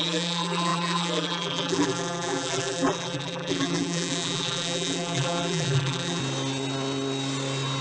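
Ryobi RROS18C 18V brushless random orbital sander switched up from first to second speed: its motor hum jumps up in pitch at the start and settles within about a second. It then runs steadily while sanding a wooden board.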